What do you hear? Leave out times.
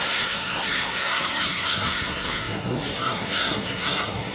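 A colony of black-tailed gulls calling all at once: a dense, unbroken chorus of overlapping cat-like mewing calls.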